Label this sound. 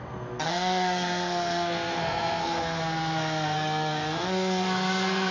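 chainsaw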